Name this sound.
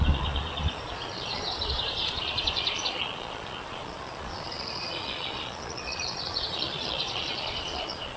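songbird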